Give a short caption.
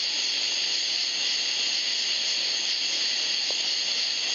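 Steady high hiss that does not change, the noise of the thermal rifle scope's own recording, with no shot or animal sound standing out.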